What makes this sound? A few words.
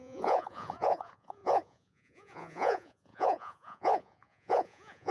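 dog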